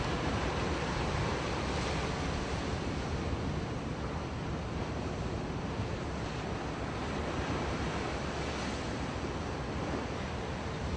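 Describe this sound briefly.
Strong storm wind blowing across the microphone over the rush of heavy breaking seas.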